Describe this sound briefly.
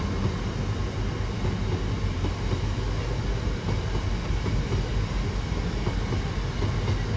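Long GBRf freight train of bogie box wagons rolling past, a steady rumble of wheels on rail with the clickety-clack of wheels over rail joints.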